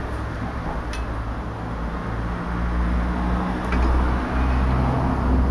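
A low rumble with a steady hum grows louder over the last few seconds, with a couple of faint clicks as soaked willow rods are bent and woven around a block jig.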